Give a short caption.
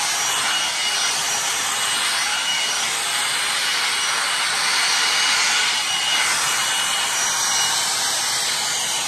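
IKOTE hot-air hair dryer brush running steadily: a constant rush of blown air with a faint high motor whine, as it is drawn through long hair.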